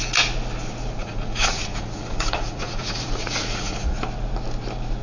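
Paper sheets rustling as picture cards are handled on a table: several short, separate rustles over a steady low hum.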